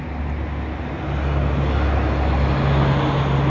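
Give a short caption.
Motor vehicle engine running with a low steady hum.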